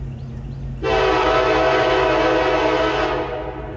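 Horn of a BNSF EMD SD70ACe diesel locomotive leading a freight train: one long blast of several chime tones, starting about a second in and fading out just before the end, over a low steady rumble.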